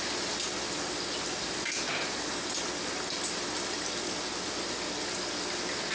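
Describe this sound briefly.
Hot oil sizzling and bubbling steadily around battered zucchini sticks deep-frying in a stainless steel pot.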